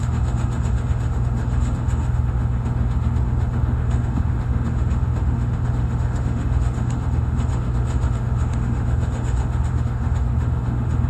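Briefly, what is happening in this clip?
Battery wall clock's movement ticking rapidly as it drives the hands forward while the clock sets itself, with faint, fast, even ticks. A steady low hum lies underneath.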